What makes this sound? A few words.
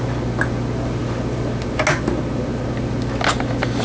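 handling noise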